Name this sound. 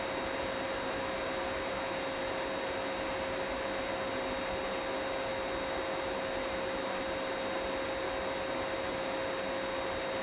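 air blower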